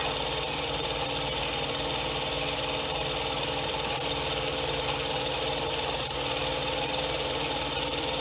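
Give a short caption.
Doll 320/5 toy vertical steam engine running steadily, driving a small model dredger through a spring belt.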